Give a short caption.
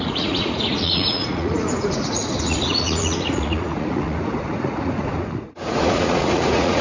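Mountain stream flowing over rocks.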